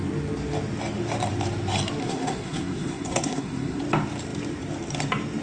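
Kitchen knife cutting into a green bell pepper held over a wooden chopping board: scattered light clicks and knocks of the blade, with a few taps on the board. A faint steady hum underneath.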